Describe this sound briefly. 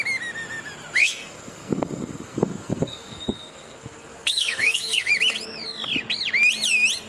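A kathputli puppeteer's boli, the reed whistle held in the mouth to give the marionettes their squeaky voices, sounding in high, warbling phrases that swoop up and down.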